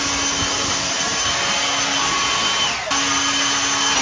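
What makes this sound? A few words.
leaf blower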